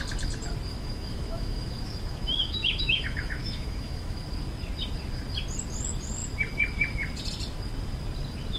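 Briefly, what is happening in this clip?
Songbirds chirping and trilling in short, scattered phrases over a steady high-pitched tone.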